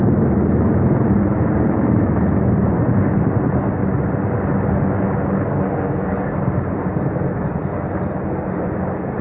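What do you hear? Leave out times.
Several helicopters flying overhead in formation.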